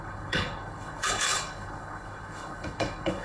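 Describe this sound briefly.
Wooden spatula stirring and scraping food in a non-stick wok.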